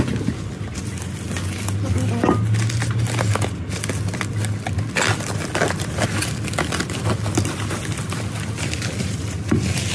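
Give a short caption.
Bubble wrap crinkling and rustling as it is cut open and pulled off ceramic dishware, with scattered clinks and a few sharper knocks of ceramic plates and bowls being handled.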